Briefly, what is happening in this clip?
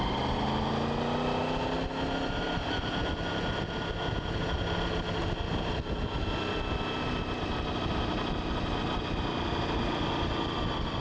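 Motorcycle engine running under way, with steady wind rush on the microphone.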